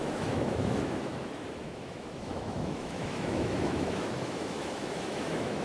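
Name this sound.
ocean waves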